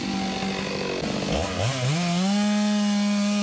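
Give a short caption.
Stihl two-stroke chainsaw cutting mahogany, running at high revs with its pitch sagging as the chain loads up in the cut and climbing again as it frees, with several sudden jumps in pitch and loudness.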